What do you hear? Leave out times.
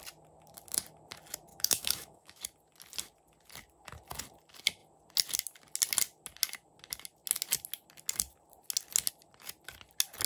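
Thin clear plastic tray crackling and crinkling in quick, irregular bursts as fingers press on it and peel soft pink filling out of its compartments.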